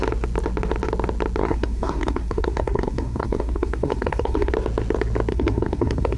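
Fingernails tapping quickly and continuously on the hardcover of a journal, a close-miked run of crisp taps, many a second.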